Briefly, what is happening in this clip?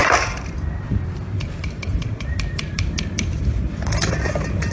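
Spray-paint artist working with aerosol cans and tools.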